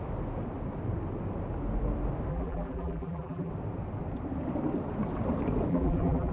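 Sea water sloshing and washing against the rock walls inside a sea cave, a steady noisy wash with a low rumble of wind buffeting the microphone.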